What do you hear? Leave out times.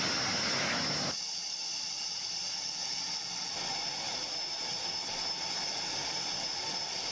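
Turbojet engine of a truck-mounted decontamination machine running steadily at high power, blasting its exhaust and spray over passing armoured vehicles, with a loud roar and a strong high whine.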